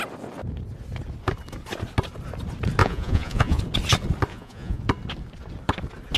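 A basketball being dribbled on an outdoor court, a run of sharp irregular bounces, mixed with running footsteps. A low rumble on the body-worn microphone starts about half a second in.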